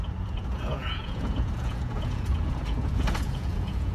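School bus running down the road, its engine and road rumble heard from the driver's seat. There is a short knock or rattle a little past three seconds in.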